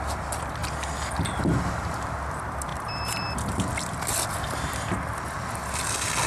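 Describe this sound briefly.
Knife work on a snapping turtle carcass: scattered small clicks and wet handling noises as a boning knife cuts and a hand pulls meat from the leg inside the shell.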